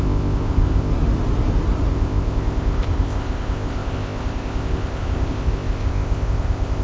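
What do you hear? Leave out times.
Wind buffeting the microphone: a steady, fluttering low rumble.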